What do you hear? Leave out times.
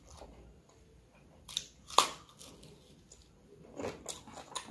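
Close-miked eating sounds: chewing and wet mouth noises, and fingers squelching rice mixed with curry on a plate.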